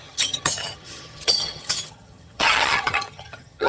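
Karate breaking demonstration: a run of sharp, clinking knocks with a brief high ring, then a louder crash of brittle material breaking about two and a half seconds in, lasting about a second. A voice starts right at the end.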